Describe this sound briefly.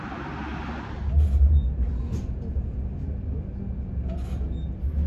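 Street traffic.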